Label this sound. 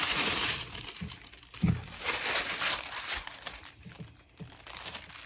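paper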